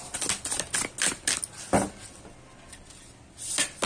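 A deck of oracle cards being shuffled and handled by hand: a run of quick card clicks and snaps in the first two seconds, then a few single sharp snaps as a card is drawn.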